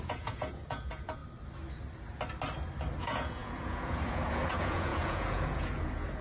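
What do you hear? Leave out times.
Water running and splashing into a stainless steel sink as hot soaking water is drained from noodles in a metal steamer pot.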